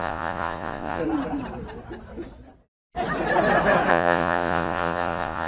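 A crowd of people laughing and chattering. It cuts out abruptly for a moment about two and a half seconds in, then starts again.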